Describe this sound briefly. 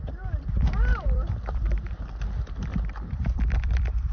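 Horses walking on a dirt trail, hooves clopping in quick irregular clicks, over a heavy low rumble on the microphone.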